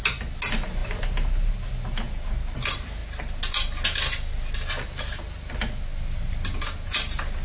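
A small wrench tightening the bolts on a satellite dish's LNB converter clamp and bracket: scattered sharp metal clicks and taps at irregular intervals, with a steady low hum underneath.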